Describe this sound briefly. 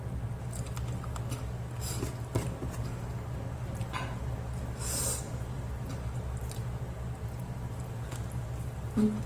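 Close-miked eating sounds: soft mouth clicks and smacks as a person chews grilled milkfish and rice eaten by hand, over a steady low hum.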